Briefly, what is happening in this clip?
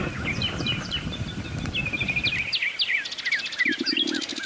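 Small songbirds chirping and singing throughout.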